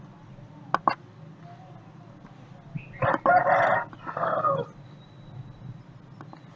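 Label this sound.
animal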